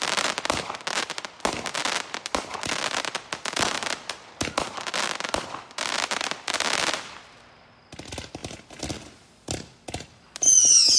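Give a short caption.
Consumer firework cakes fused together and firing in sequence. Sharp bangs.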